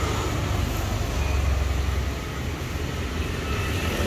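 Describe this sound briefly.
Road traffic passing outside, a continuous low rumble that swells and fades as vehicles go by.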